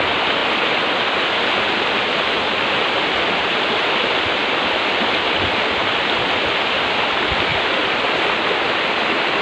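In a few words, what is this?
river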